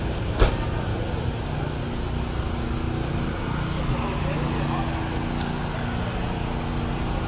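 A motor running steadily with a low, even hum, under indistinct voices, with one sharp knock about half a second in.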